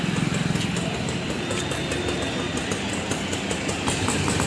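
Engine noise at a bus stand: a steady low engine rumble, loudest at the start as a motorcycle passes close.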